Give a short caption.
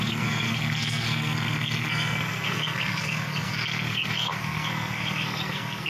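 A brood of young Aseel chicks cheeping constantly in many short, high calls. Underneath is a steady low hum that slowly fades.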